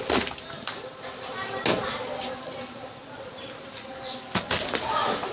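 A steady, high insect drone, with a few sharp knocks and taps. The loudest knock comes about halfway through, and two more come near the end.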